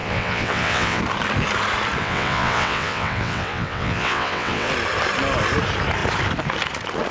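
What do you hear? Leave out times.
Ice skate blades scraping on outdoor ice, with hockey sticks clacking against the puck and ice. Players call out in the distance.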